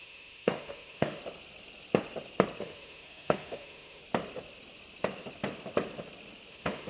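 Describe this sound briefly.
Insects chirring steadily in the night.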